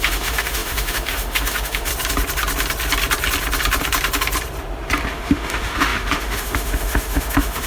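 A plastic jack-o'-lantern treat pail being shaken, the drawing entries inside rattling and rustling in a fast jumble of small clicks.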